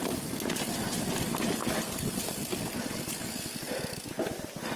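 Mountain bike rolling over a dirt forest trail: tyre noise on the dirt with irregular clicks and knocks from the bike rattling over bumps, thickest in the first two seconds.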